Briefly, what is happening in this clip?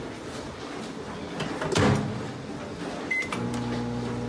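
Glass bowl clinking onto a microwave oven's glass turntable.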